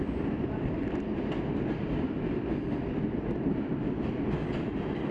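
New York City subway train running on the track, a steady rumble of wheels and rails with a few faint clicks.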